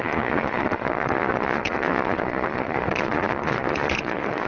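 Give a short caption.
Steady wind noise buffeting the microphone of a bicycle racing at speed.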